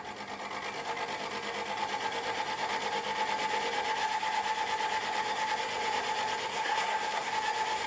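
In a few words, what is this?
milling machine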